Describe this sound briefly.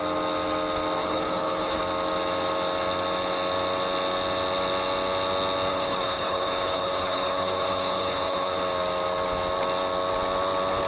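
Small two-stroke moped engine running steadily at cruising speed.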